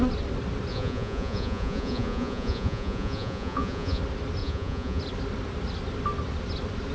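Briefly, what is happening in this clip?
A swarm of honey bees buzzing steadily close to the microphone as the bees crawl across a board into a hive box.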